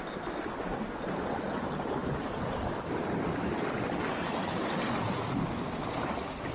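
Sea surf washing in steadily, with wind on the microphone.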